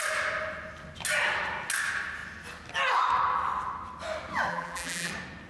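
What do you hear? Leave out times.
Stage-combat sword fight: a rapid series of about eight sharp clashing strikes, each ringing and echoing in a large hall.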